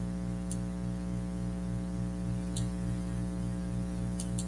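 Steady low electrical hum with a pulsing buzz, and four faint computer-mouse clicks, the last two close together near the end.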